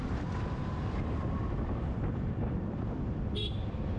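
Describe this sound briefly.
Road and wind noise of a motorcycle underway in traffic, with a steady engine tone that rises slowly in pitch.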